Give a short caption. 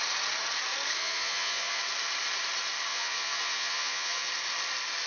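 HPI Savage XS Flux RC monster truck's brushless motor and drivetrain running at full throttle on a stand with the wheels spinning free.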